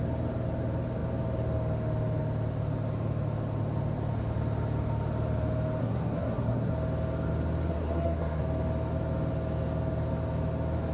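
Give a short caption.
Cessna 182R Skylane's six-cylinder Continental O-470 engine and propeller running steadily in flight, heard as a constant drone inside the cockpit.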